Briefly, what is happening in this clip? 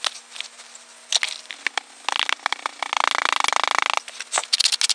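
Moulding sand being packed by hand into a wooden foundry flask and struck off flat, making scattered soft scrapes and rustles.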